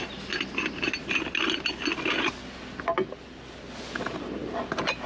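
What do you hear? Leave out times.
Irregular clicks, knocks and clinks of camp cooking gear being handled.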